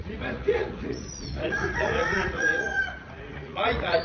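A rooster crowing once, about a second and a half long, ending on a held note.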